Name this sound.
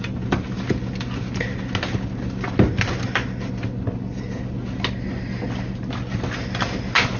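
plastic packaging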